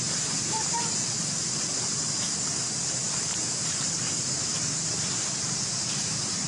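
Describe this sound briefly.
Steady, unbroken high-pitched drone of insects, with a few faint ticks.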